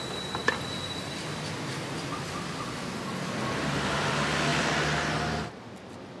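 Street traffic: a motor vehicle's engine hum grows louder over a couple of seconds, then the sound drops off abruptly near the end. A single sharp click sounds about half a second in.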